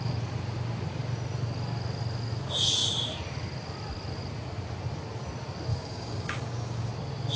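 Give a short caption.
Forest insect chorus.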